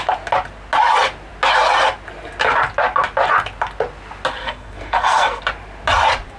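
A utensil stirring thick sweet potato soup in a saucepan, scraping against the pot in irregular strokes with a few sharp knocks.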